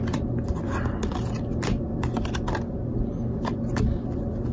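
1994 Donruss Triple Play baseball cards being flipped through by hand, one card at a time, giving irregular light clicks and snaps as each card slides off the stack. Two snaps stand out as louder, about two seconds in and about four seconds in.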